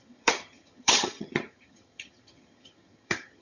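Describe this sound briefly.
Sharp plastic clicks and taps of spice-container lids and a measuring spoon.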